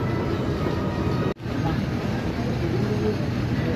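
Busy indoor market ambience: a steady din with faint, distant voices mixed in. The sound cuts out briefly about one and a half seconds in.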